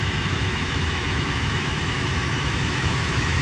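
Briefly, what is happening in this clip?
Boeing 737 MAX 9's CFM LEAP-1B turbofan engines whining over a low rumble as the jet taxis toward the listener.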